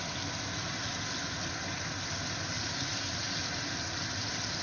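Floured fish fillets frying in a pan of hot oil: a steady, even sizzling hiss.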